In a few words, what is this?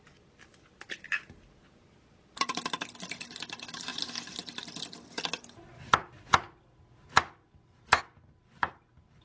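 knife chopping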